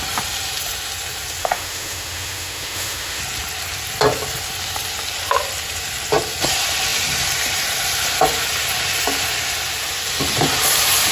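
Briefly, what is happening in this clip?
Raw lamb pieces sizzling in hot oil and fried seasoning in a metal pot, turned with a silicone spatula.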